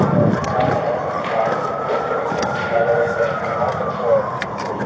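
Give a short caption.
Siren wailing.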